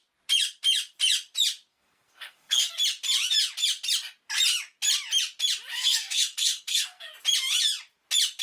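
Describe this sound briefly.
Blue Indian ringneck parakeets squawking loudly in rapid, harsh runs of calls, with only brief pauses.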